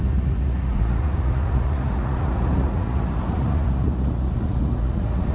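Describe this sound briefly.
Steady road and wind noise from a car driving along a road.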